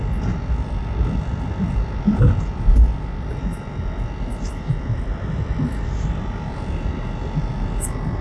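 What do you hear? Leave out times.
Car interior noise while driving: a steady low road and engine rumble with a faint constant hum. A few low thumps.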